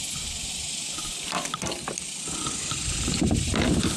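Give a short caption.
Knocks and rattling clicks of fishing gear being handled in a plastic pedal kayak.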